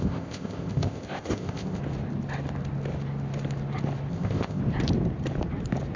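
Irregular sharp clicks of footsteps on stone paving, a dog's claws and a walker's shoes, with a steady low hum underneath through the middle.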